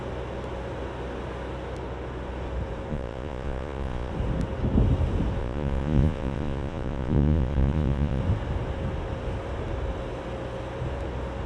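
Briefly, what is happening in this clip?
Cat 304D mini excavator's diesel engine running steadily with a constant whine over its drone.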